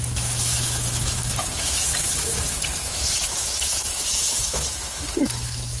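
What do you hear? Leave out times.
Hot oil sizzling in a wok as raw pan-fried soup buns (shengjianbao) are set into it one by one.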